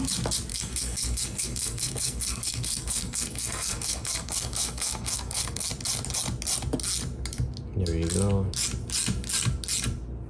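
Quarter-inch hand ratchet clicking rapidly and evenly, about five clicks a second, as camshaft housing bolts are snugged down on a cylinder head before final torquing. The clicking breaks off about seven and a half seconds in, then resumes briefly.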